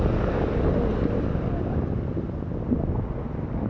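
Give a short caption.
Wind buffeting the microphone with a heavy, uneven rumble, over small waves washing onto a pebble beach.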